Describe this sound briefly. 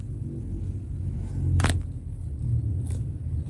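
Eating sounds of a person eating a rice meal with her fingers and chewing cucumber.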